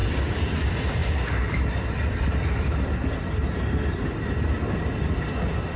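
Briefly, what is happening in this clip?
Amtrak Avelia Liberty (Acela) trainset cars rolling past while being towed, their wheels on the rails making a steady low rumble. A few short high ticks and squeaks sound over it.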